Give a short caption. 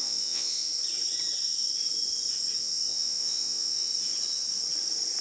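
Steady, shrill chorus of rainforest insects, a continuous high drone held at two pitches.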